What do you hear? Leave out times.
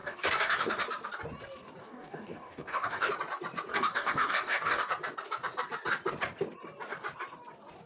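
Laying hens squawking and clucking in alarm while being caught by hand, with wing-flapping, in several loud bursts separated by quieter stretches.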